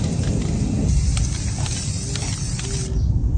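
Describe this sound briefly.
Aerosol spray can of lacquer hissing as it coats a metal wire shelf.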